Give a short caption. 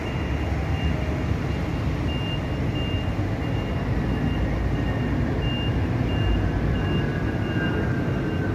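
Steady hum of distant city road traffic.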